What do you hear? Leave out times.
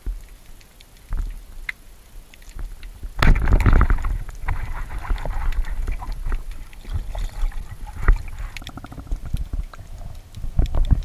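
Underwater sound heard through a camera housing on a dive: scattered clicks and crackles with shifting water noise.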